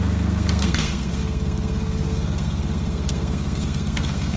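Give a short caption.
Truck engine running steadily under load to power a hydraulic knuckleboom grapple crane as the boom swings.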